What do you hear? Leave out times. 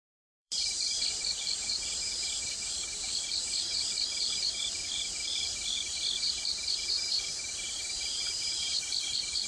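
Insects chirping.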